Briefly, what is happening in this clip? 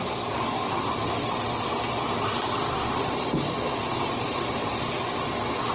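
Steady, even rushing noise with no rhythm.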